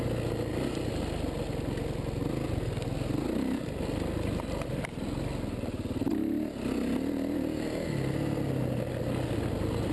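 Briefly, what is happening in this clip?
Dirt bike engine being ridden hard, heard close from a handlebar-mounted camera, its revs rising and falling again and again with throttle and gear changes.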